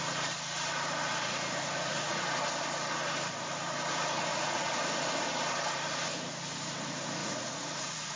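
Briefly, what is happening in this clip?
Steam pressure washer spraying: a steady, loud hiss over the machine's even hum.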